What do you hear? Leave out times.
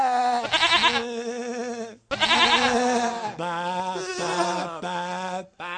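Sheep-like bleating: about four long, quavering 'baa' calls with short breaks between them, some of them overlapping.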